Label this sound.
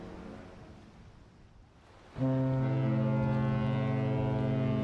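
ship horn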